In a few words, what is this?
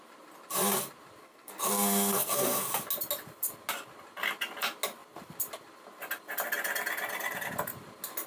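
sewing machine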